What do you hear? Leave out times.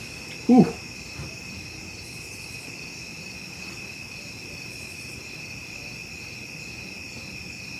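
Steady, high-pitched insect chirping in the background.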